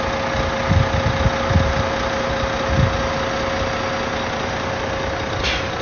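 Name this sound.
truck engine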